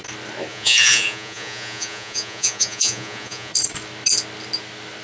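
Small LEGO plastic pieces clicking and tapping against each other and the wooden table as they are picked up and handled: a few sharp separate clicks, with two short louder rustles, about a second in and near the end, over a faint steady hum.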